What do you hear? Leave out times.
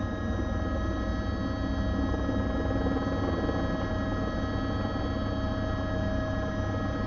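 Steady, unchanging turbine-like whine over a low rumble, consistent with a helicopter in flight.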